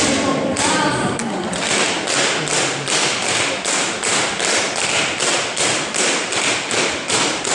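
Dancers' heeled shoes striking a wooden floor in a steady rhythm, about two and a half taps a second, starting after a brief voice at the beginning.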